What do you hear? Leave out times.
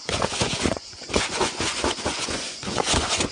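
Maggots dusted with maggot-glue powder being stirred and tossed in a bait container so they stick together.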